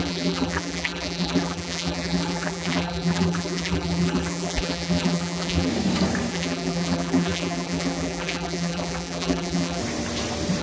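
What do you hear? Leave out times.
A one-colour sheet-fed offset printing press running a job: a steady mechanical clatter of rollers, grippers and sheet feed, with many small repeated clicks.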